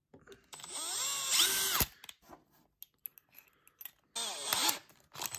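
Cordless Makita drill running in two short bursts, each speeding up and winding down, with a few light clicks in between. The first burst is the 2 mm bit drilling a pilot hole through epoxy-filled plywood.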